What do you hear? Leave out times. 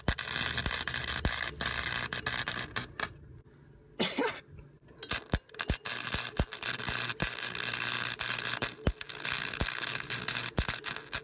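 Flux-core wire-feed welder arc crackling and spitting on a steel pipe in a first-time welder's uneven runs.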